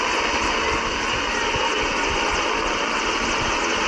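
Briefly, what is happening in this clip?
Formation of display helicopters flying overhead, a steady rotor and engine noise.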